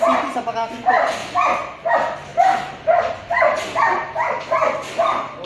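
Dog barking repeatedly in short, quick barks, about two a second.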